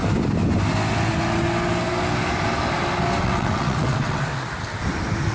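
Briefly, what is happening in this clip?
A car driving away down a street, its engine note gliding as it pulls off, with wind buffeting the microphone.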